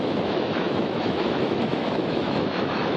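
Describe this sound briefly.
Steady, loud rush of airflow buffeting the microphone of a camera on a hang glider in gliding flight.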